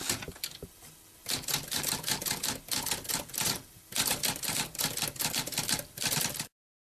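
Typewriter keys clacking in quick, irregular strokes, thinning out briefly about a second in, then cutting off suddenly near the end.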